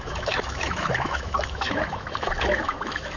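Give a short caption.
Kayak paddle strokes: the blades dipping and splashing, with water trickling off them between strokes.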